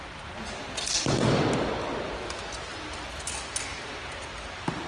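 Arrows being shot from compound bows: a sharp thwack about a second in, echoing on through the gym, then a fainter click near the end.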